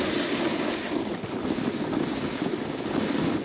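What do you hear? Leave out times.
Wind rushing over the microphone during a downhill ski run.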